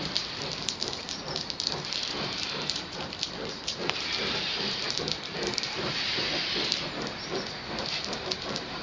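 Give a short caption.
Steam locomotive working along the line.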